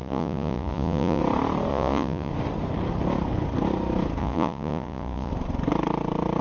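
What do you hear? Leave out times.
Kawasaki KX450F dirt bike's four-stroke single-cylinder engine running hard on a trail ride, its revs rising and falling as the throttle opens and closes, with occasional knocks and clatter from the bike over rough ground.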